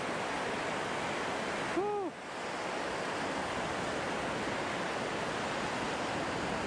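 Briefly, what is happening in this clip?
Shallow surf washing steadily over a sandy beach.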